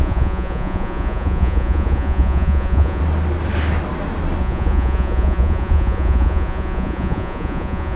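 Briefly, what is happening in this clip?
Osaka Monorail train standing at a station, its equipment giving a steady low hum.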